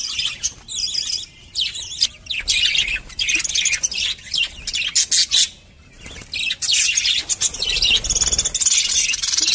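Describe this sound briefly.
A flock of budgerigars chattering: many overlapping high-pitched chirps and warbles in busy bursts, with a few brief lulls.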